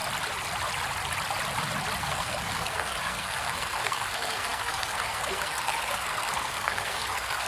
Highland Water, Minstead, UK - 028 Highland Water